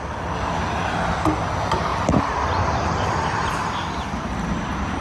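Three sharp clicks in quick succession, the last one loudest, from a hummingbird feeder's wire hanger and a metal wall hook being handled, over a steady rush of outdoor background noise.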